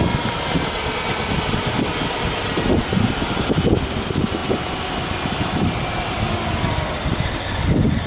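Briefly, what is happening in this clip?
Subaru Impreza hatchback 1.5i-S's flat-four boxer engine idling with the hood open.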